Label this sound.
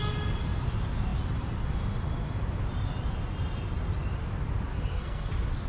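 traffic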